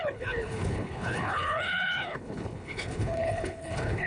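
A young woman shrieking with laughter in long, high squeals that rise and fall, the longest lasting about a second in the middle, over a steady low rumble of the ride she is on.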